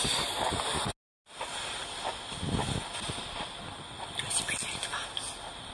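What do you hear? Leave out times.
Two people whispering to each other in hushed voices.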